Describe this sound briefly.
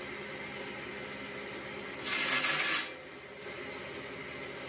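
Bandsaw running steadily.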